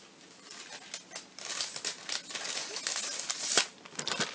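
Photo prints in a clear plastic sleeve being handled and shuffled: soft crinkling of plastic and paper sliding, growing busier after about a second and a half, with a sharper rustle near the end.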